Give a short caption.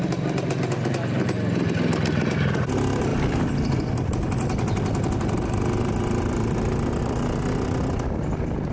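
Old motorcycle with a sidecar, its engine running throughout.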